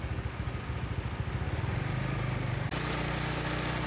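Honda scooter's small engine running while riding in city traffic, its pitch rising about two seconds in as it speeds up. About three seconds in, loud wind and road noise covers the engine.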